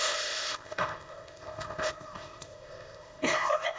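A brief hissing rush at the start and a sharp click about a second in, then a young man laughing loudly in several quick bursts near the end.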